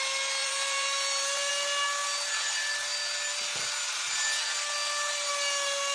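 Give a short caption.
Electric trim router running at full speed while cutting along the edge of a rubberwood frame: a steady high whine that dips slightly in pitch now and then.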